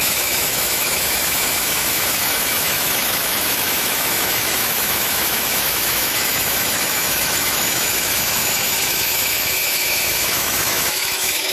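Abrasive cut-off saw grinding through a 50 mm mild steel pipe, a loud, steady, harsh grinding. Near the end the cut goes through and the noise drops as the wheel runs free.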